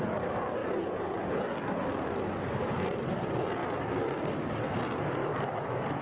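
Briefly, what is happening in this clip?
Eurofighter Typhoon's twin Eurojet EJ200 turbofan engines: loud, steady jet noise as the fighter flies its display overhead.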